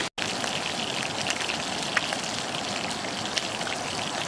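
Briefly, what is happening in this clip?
Geckos and meat sizzling in hot fat on a flat slab over a fire: a steady dense crackle with scattered small pops.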